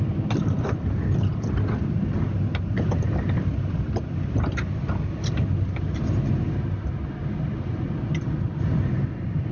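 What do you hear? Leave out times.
A car driving on a winding road, heard from inside the cabin: a steady low rumble of engine and tyres on the road.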